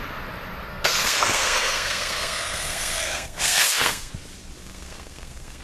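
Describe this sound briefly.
Two ABA Blitz & Donner strobe salute rockets going off one after the other.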